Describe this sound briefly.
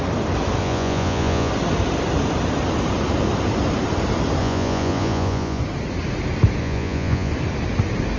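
Steady rush of falling water from Dingmans Falls, a 130-foot waterfall.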